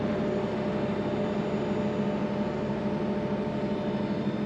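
Heavy machinery engine running steadily at constant speed: a loud, even hum with several fixed pitches. It starts abruptly.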